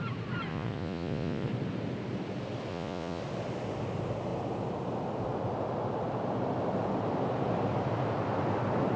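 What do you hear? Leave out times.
Ocean surf washing in slow swells.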